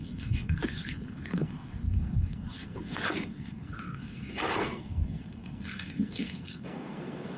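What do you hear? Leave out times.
Rustling and crunching of a plastic bag and gear being handled and lifted onto the shoulder, in short irregular bursts with a few dull knocks.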